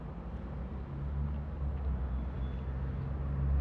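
Street traffic with a heavy vehicle's engine running low and steady, swelling about a second in.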